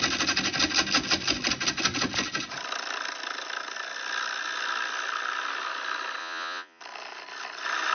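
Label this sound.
power tool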